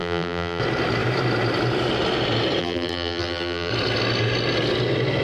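Radio-controlled scale truck running: a steady, engine-like hum with a higher whine laid over it.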